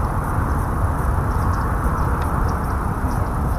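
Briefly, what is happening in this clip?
Steady rushing background noise with faint, irregular high ticks scattered through it.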